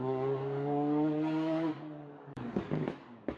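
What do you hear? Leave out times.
Rally car engine at full throttle, revving up through the gears with quick drops in pitch at each gear change.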